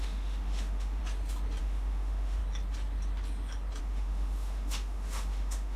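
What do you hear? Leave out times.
Steady low hum throughout, with scattered short clicks and crunches of someone eating and chewing crispy fried fish with rice.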